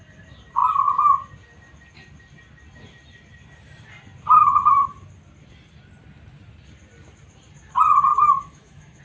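Zebra dove (perkutut) cooing: three short coos, each about half a second long, spaced about three and a half seconds apart.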